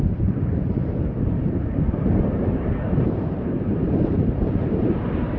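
Airbus A330 airliner's jet engines on final approach, a steady rushing roar, mixed with wind buffeting the microphone.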